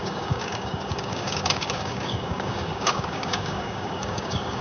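City street ambience at an intersection: a low hum of distant traffic with a few scattered light clicks.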